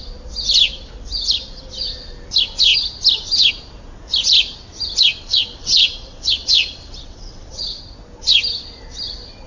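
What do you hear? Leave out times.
Small birds chirping in short runs of quick, high chirps, one run after another.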